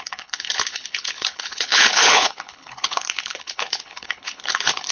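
Panini trading-card pack wrapper being torn open and crinkled by hand, with the loudest rip about two seconds in.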